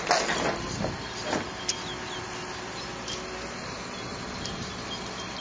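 Crane engine running steadily while a cut tree limb hangs from the hook, with a few short knocks in the first second and a half.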